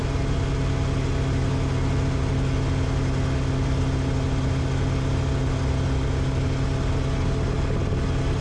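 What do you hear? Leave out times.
Rotorway kit helicopter in level flight, its piston engine and rotors running at a steady drone with a strong low hum.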